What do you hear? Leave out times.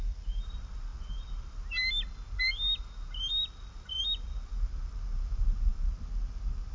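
Bald eagles calling: a few faint high notes.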